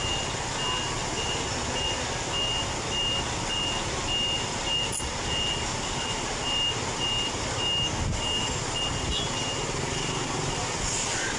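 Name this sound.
reversing alarm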